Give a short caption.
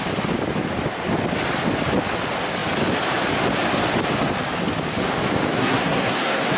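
Sikorsky S-64 Skycrane helicopter hovering low over the sea while its snorkel draws up water, the rotor and turbine noise mixed with spray and wind.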